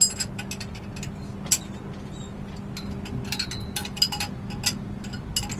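Irregular metallic clinks and ticks of a spanner working on a threaded pipe-thread sensor as it is screwed into the boat's engine, some with a short ringing edge.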